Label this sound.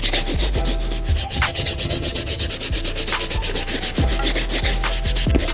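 brush on suede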